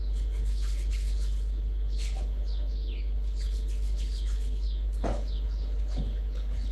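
Small birds chirping: many short, falling chirps that repeat throughout, over a steady low hum. A single knock comes about four and a half seconds in.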